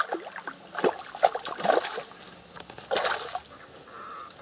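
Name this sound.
water splashing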